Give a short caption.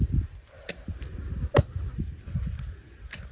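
A knife chopping a snake into sections on a round wooden chopping block.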